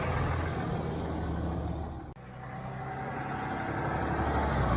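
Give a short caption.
Pickup truck driving past.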